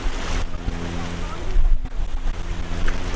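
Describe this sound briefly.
Shallow sea surf washing in and out at the water's edge, with heavy wind buffeting on the microphone. A steady low engine drone runs underneath.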